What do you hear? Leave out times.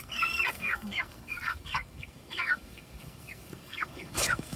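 A flock of three-week-old Cornish Cross broiler chicks peeping: many short, high, falling chirps that overlap.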